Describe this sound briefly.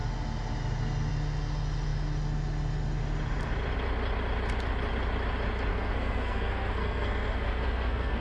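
Boom crane truck's engine running steadily.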